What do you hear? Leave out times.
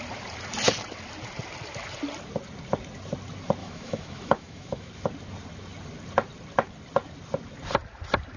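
A knife chopping red onion on a wooden cutting board.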